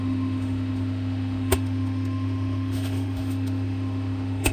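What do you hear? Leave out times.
Hobby knife cutting small parts off a plastic model kit piece.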